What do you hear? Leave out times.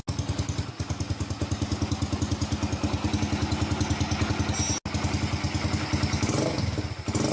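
Kawasaki W175's single-cylinder engine idling steadily through an aftermarket classic-style muffler, an even, regular pulsing of the exhaust.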